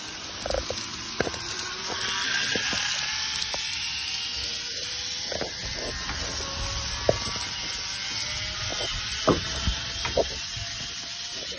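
Eight-car N-gauge model train of a 225 series 100 running on track: a faint motor whine that slowly shifts in pitch over a steady hiss, with a few sharp clicks in the second half.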